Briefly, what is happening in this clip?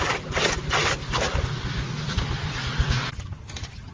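Shallow floodwater splashing and sloshing as debris is raked and pulled by hand from a clogged street drain inlet.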